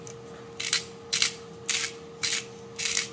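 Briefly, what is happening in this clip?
Hand-twisted salt grinder grinding salt into a bowl.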